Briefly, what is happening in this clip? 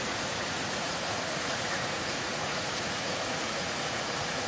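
Steady outdoor background hiss with a constant thin high whine.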